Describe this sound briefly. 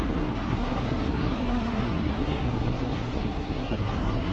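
Steady wind rush over a helmet-mounted GoPro's microphone from a motorcycle cruising at about 40 km/h, with the bike's engine humming underneath. It is recorded through a GoPro microphone that the rider says has gone bad.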